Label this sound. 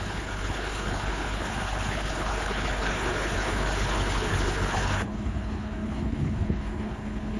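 tractor engine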